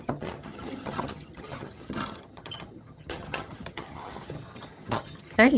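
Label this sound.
thump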